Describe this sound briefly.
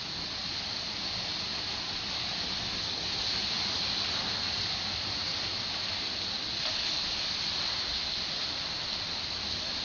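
Steady rain falling, a continuous even hiss.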